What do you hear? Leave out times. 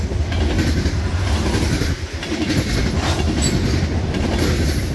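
Freight train cars (tank cars and covered hoppers) rolling past close by.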